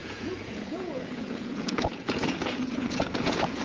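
Mountain bike riding over a rocky, rooty trail, giving sharp, irregular clicks and knocks from the bike and tyres on rock, starting about two seconds in.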